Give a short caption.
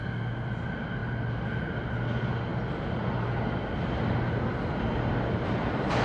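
New York City subway train approaching through the tunnel into the station, its rumble growing louder over a steady low hum.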